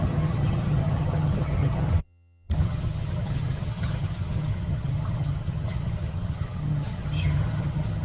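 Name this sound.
insects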